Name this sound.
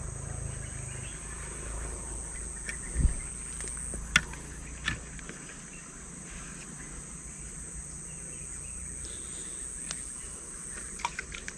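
insects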